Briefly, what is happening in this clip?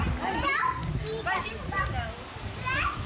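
Children playing, with their voices calling and chattering in short, high, rising and falling bursts, and other voices behind them.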